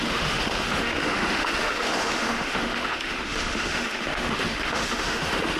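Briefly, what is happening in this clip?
Mountain bike riding down a rocky dirt trail: tyres rolling over stones and gravel, with frequent clicks and rattles from the bike over the bumps.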